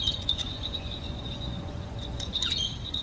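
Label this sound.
insect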